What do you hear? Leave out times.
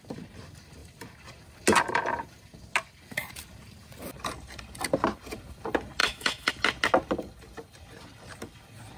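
Machete blade chopping and notching a wooden stick: sharp wooden knocks in short clusters.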